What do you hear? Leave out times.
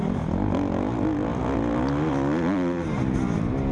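Motocross bike engine revving up and dropping back again and again as the throttle is opened and shut through the gears, heard close up from a helmet-mounted camera.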